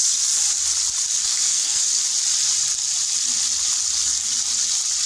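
Sliced onions dropped into hot cooking oil, setting off a loud, steady sizzle that starts suddenly as they go in. This is the start of frying the onions golden brown.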